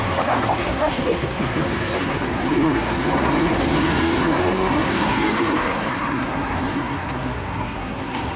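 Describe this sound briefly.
Town-centre street ambience: car traffic and passers-by talking.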